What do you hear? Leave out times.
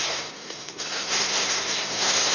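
Shiny foil wrapping paper crinkling and rustling in irregular bursts as a cat paws and kicks at it.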